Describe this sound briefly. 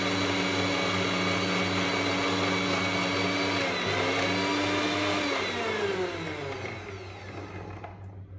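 Electric mixer-grinder with a steel jar grinding herbs, chillies and curd into a wet green paste.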